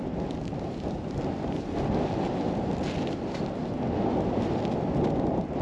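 Wind buffeting the microphone on an open frozen lake: a steady low rumble.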